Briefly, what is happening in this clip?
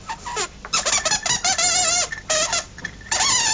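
The squeaker 'voice' of Sweep, the Sooty Show glove-puppet dog.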